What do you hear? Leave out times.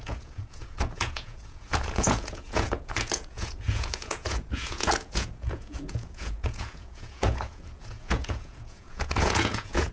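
Thick white slime being squeezed and kneaded by hand, giving a dense, irregular run of sticky crackles, squelches and pops.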